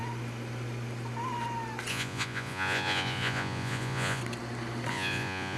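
A kitten meowing: about four short, high-pitched meows spaced a second or two apart, over a steady low hum.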